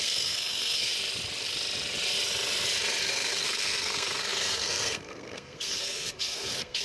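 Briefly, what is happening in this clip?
Disc sander grinding the wood and filler off the edge of a Sardius table tennis blade, trimming the excess down to the blade's standard shape.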